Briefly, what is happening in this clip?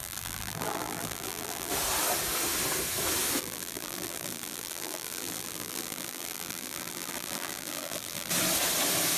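Pressure washer spraying water onto a boat's fibreglass hull and twin-propeller stern drive: a steady hiss of spray that runs without a break.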